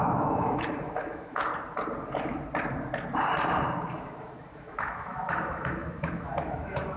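Irregular sharp taps and knocks echoing in a large bare concrete room, with swells of louder, rougher noise at the start, in the middle and near the end.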